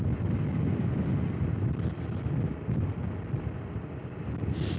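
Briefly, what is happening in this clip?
Honda CRF250 Rally's single-cylinder engine running on the move, under wind noise on the microphone.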